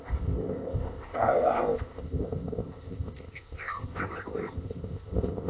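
A dog barking and yipping: a loud bark about one and a half seconds in, then several short high yips near the middle.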